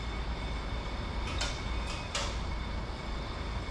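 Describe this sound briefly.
Metro train running.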